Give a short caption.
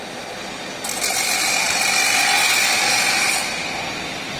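Power tools working steel: a high grinding whine with hissing noise comes and goes in three long bursts over a steady background of machine noise, with a short clatter in between.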